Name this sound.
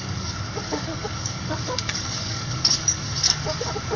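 chicken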